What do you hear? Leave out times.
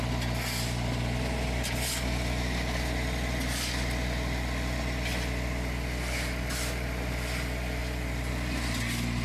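Engines of small construction machines, a mini crawler dumper and a mini excavator, running steadily.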